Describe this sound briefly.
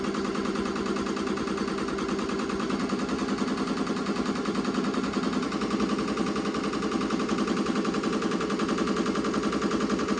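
Ricoma MT 2002-8S multi-needle embroidery machine stitching lettering into a terry kitchen towel: a fast, steady needle rattle that runs on at an even pace.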